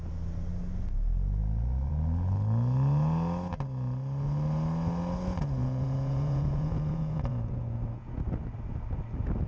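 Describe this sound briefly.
MINI JCW Countryman's turbocharged four-cylinder exhaust under way, mostly buried in wind and road rush.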